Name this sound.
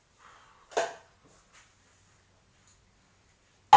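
knock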